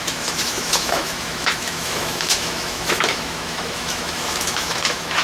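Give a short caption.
Bible pages being turned by hand: irregular papery flicks and rustles.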